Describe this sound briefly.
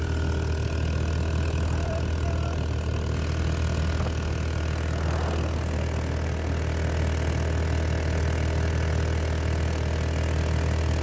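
Harbor Freight Predator 459cc single-cylinder engine mounted on a jon boat's transom, running steadily under way with a constant low drone.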